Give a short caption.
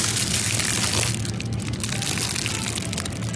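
Thin plastic bag around a bunch of bananas crinkling as it is grabbed and lifted off the shelf.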